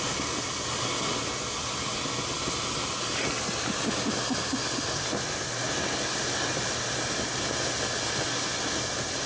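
Ground fountain firework spraying with a steady hiss; a higher part of the hiss drops away about a third of the way through.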